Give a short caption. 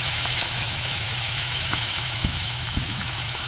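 Diced radish kimchi and green onion sizzling in a hot nonstick frying pan as they are stirred and turned with a spatula.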